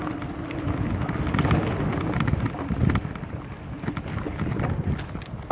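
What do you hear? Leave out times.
Mountain bike rolling along a dirt forest trail: wind buffeting the microphone over the rumble of the tyres, with frequent knocks and rattles from the bike over bumps and roots.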